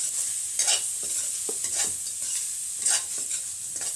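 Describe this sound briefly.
Turtle meat sizzling as it fries in a steel kadai.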